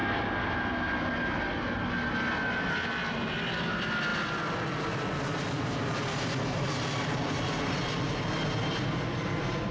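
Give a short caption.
Boeing 777-200ER's twin Rolls-Royce Trent 892 jet engines at take-off climb power, passing overhead and climbing away.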